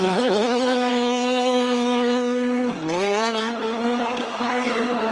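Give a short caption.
Hyundai i20 WRC's 1.6-litre turbocharged four-cylinder engine held at high revs, with short dips and recoveries, while the car spins its tyres in a smoking burnout. The tyres squeal and hiss over the engine.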